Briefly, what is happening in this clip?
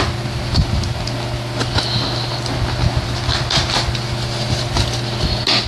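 Scissor blade scraping and snagging along the packing tape of a cardboard shipping box, making irregular clicks and scratches, over the steady hum of an electric fan.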